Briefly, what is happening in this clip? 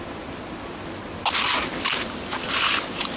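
Prestige Oro casting plaster being stirred in a plastic cup.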